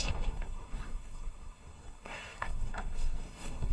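A long bar straining against bolts in the crankshaft pulley of a seized V8 that will not turn: a few faint metal clicks, a short scrape about two and a half seconds in, and a few light ticks, over a steady low rumble.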